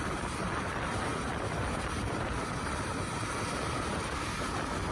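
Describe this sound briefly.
New Holland CR10.90 combine's 15.9-litre diesel engine running under load while harvesting wheat, a steady drone mixed with the noise of its threshing machinery.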